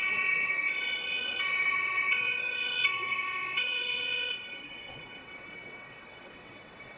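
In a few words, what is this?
siren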